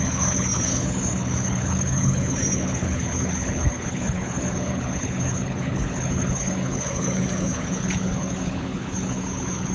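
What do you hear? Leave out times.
Garbage truck's diesel engine running steadily as the truck pulls away down the street.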